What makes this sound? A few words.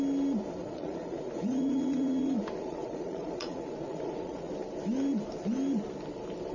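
hooting call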